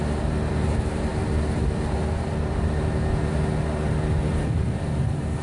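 Golf cart driving along a paved street: its motor and road noise run steadily.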